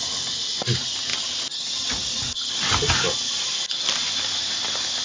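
Pressure cooker on a gas burner hissing steadily as its valve vents steam under high pressure. A few knocks and a louder soft thud a little after the middle come from chopped onion and minced meat being dropped into a frying pan.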